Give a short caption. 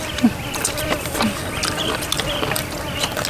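People eating noodles with chopsticks: irregular light clicks of chopsticks against plates and bowls, mixed with chewing and mouth noises.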